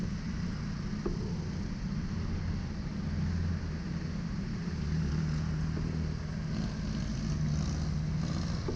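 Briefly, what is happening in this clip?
Busy city road traffic heard from a bicycle riding in the bike lane: a steady, heavy low rumble of passing engines.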